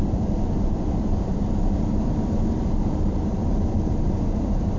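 Steady road and engine noise of a car driving, heavy in the low end with a faint even hum.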